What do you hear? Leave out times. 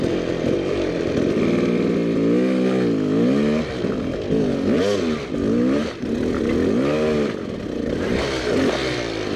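Off-road dirt bike engine revving up and down over and over as it is worked over rocks, the pitch climbing and falling in short surges.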